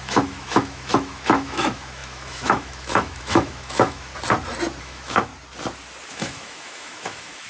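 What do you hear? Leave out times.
Kitchen knife chopping green onions on a wooden cutting board: a run of sharp knocks as the blade strikes the board.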